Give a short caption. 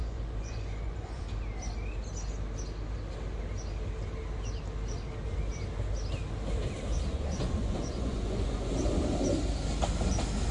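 A bird chirping over and over, evenly spaced, with a few warbling calls, over a steady low rumble.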